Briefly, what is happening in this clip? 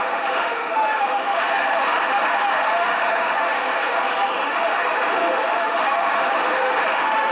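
Steady, unbroken crowd noise from an old boxing broadcast, with faint voices surfacing now and then.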